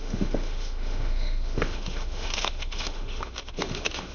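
Plastic snack packets crinkling and rustling as gloved hands rummage through them on a shop shelf, the crackles thickest in the second half, over a steady low rumble.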